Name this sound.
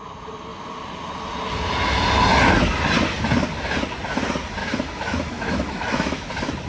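passenger train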